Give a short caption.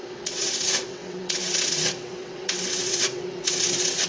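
Stick-welding arc from a 6013 electrode on 14-gauge steel square tubing, run at about 80 amps to lay small tack welds.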